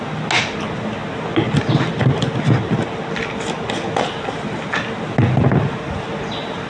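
Irregular knocks and taps close to the microphone, objects being handled and set down, about a dozen over several seconds with the heaviest about two and a half and five and a half seconds in, over a faint steady hum.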